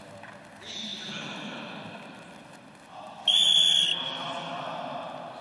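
A short, shrill whistle blast about three seconds in, sounding the end of the first period of a wrestling bout, over faint hall noise.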